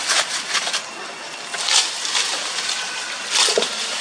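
Dry leaf litter rustling and crackling under light movement, with a few sharp crackles, the loudest about one and a half seconds in, over a steady background hiss.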